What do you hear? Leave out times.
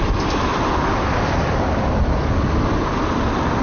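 Wind buffeting the camera microphone, a heavy low rumble, over the sound of a Class 158 diesel multiple unit approaching in the distance.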